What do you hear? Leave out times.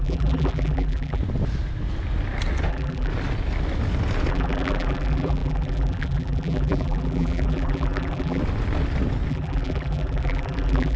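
Wind buffeting the microphone of a mountain bike riding down a dirt trail, a steady low rumble, with scattered knocks and rattles from the bike over bumps.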